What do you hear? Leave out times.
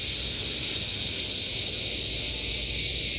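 A dense, steady chorus of insects chirring at a high pitch, with a faint low rumble beneath.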